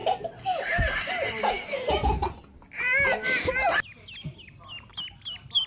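Laughter and a person's voice, then ducklings peeping in quick, high, repeated chirps, about four a second, from about three and a half seconds in.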